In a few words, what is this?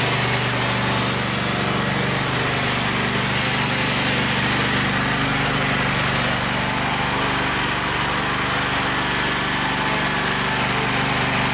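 lawn tractor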